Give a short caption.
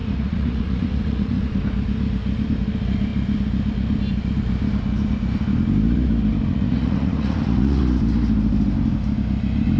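Suzuki Hayabusa inline-four motorcycle engine idling steadily.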